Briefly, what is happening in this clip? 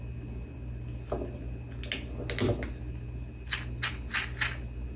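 Irregular clicks and taps of hard 3D-printed plastic parts being handled and fitted together: a bracket with press-on caps and rings.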